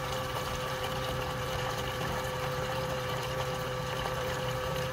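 Terapump TRFA01 battery-powered fuel transfer pump running steadily, a quiet even hum, with gasoline flowing through its hose into a lawnmower's fuel tank.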